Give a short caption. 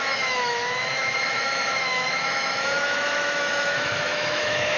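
DeWalt benchtop thickness planer running with a steady high motor whine.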